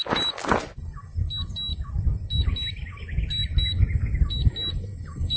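DJI Mavic Pro remote controller beeping its warning: a high double beep about once a second. It is the alert given while the drone returns home on low battery.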